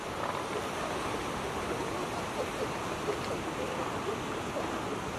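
Steady rush of ocean surf, with a few faint short calls over it.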